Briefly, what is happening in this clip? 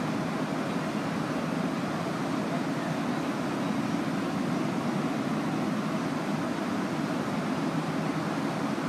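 Steady interior rumble of a Montreal Metro AZUR rubber-tyred train car running, heard from inside the car.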